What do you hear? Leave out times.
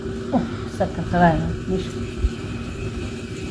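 Mostly quiet.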